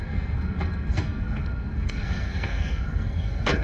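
Fold-down step on an aftermarket front bumper being unlatched and swung down: a few light clicks, the clearest near the end, over a steady low rumble.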